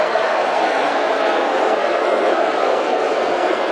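Large arena crowd shouting together, a loud, steady wash of many voices with no single voice standing out.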